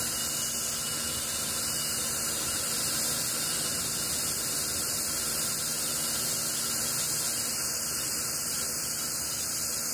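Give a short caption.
Pressure washer jetting a concrete floor: a steady, loud high-pitched hiss of the water jet, with the even hum of the washer's motor and pump beneath, holding level throughout.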